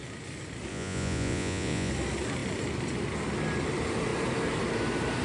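Hafesa high-deck tour coach driving past close by. Its engine and tyre noise swells about a second in and then holds steady as the coach goes by, over the general noise of city traffic.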